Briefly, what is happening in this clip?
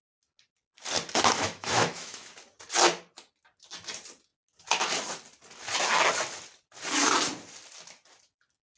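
Protective plastic film being peeled off a stainless steel dishwasher door: crackling, tearing rustles in two long bouts.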